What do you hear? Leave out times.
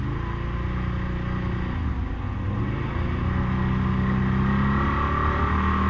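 Can-Am ATV's V-twin engine pulling hard through deep water, its revs falling and rising again several times with the throttle, over the steady wash of water splashing around the machine.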